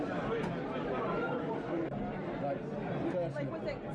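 Crowd chatter: many voices talking at once at a steady level, with no single voice standing out.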